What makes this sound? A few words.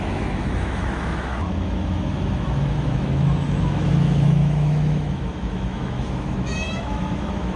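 excavator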